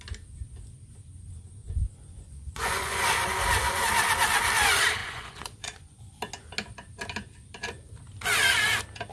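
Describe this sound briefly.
Cordless drill-driver with a socket bit running in three bursts, driving in the carburetor mounting screws on a Briggs & Stratton lawnmower engine.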